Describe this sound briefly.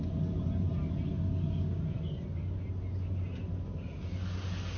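Steady low drone of a passenger catamaran's engines, heard on board while under way.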